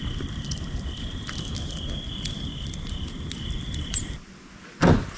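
Campfire crackling under a steady high trill of night insects. Both cut off about four seconds in, and a single loud knock comes near the end.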